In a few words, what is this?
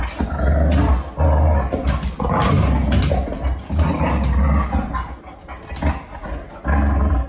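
dog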